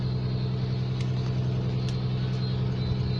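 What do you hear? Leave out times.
Fishing boat's engine running steadily with an even low drone, with a few faint clicks and knocks on deck.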